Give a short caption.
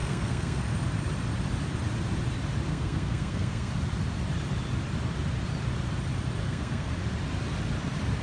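Steady din of motorbike traffic driving through a flooded street, the engines running with the wash of water around the wheels.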